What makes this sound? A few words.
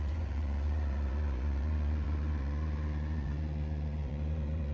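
excavator engine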